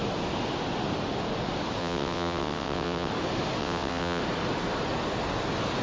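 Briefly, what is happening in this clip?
Water pouring over a dam spillway, a steady loud rush.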